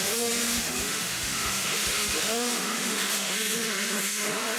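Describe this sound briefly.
Several 85 cc two-stroke motocross bikes racing, their engine notes overlapping and repeatedly revving up and falling back as they accelerate and ease off.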